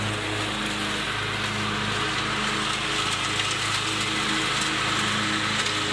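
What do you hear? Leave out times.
MTD riding lawn mower's small petrol engine running steadily.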